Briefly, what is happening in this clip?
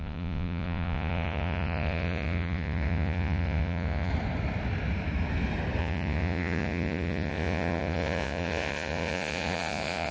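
Dassault Rafale fighter jets' twin turbofan engines at takeoff power as the jets roll and lift off the runway: a loud, continuous jet rush with a whine that shifts in pitch.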